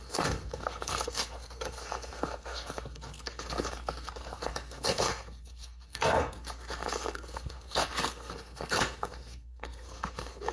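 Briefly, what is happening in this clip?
A brown kraft paper-padded mailer being torn and cut open by hand, with its shredded-paper padding. Irregular sharp rips come among quieter crinkling of the paper.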